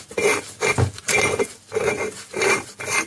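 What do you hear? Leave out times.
Threaded metal cover being screwed by hand into the bore of a lathe headstock housing, metal on metal.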